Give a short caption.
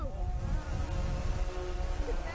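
Children's voices talking and calling out close to the camera, over wind rumbling on the microphone.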